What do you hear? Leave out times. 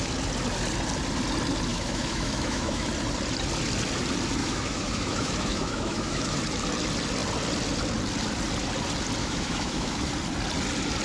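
Floodwater pouring down through a steel grate storm drain: a steady rush of running water.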